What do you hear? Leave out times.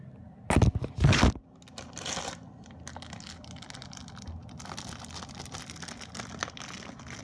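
Close handling noise.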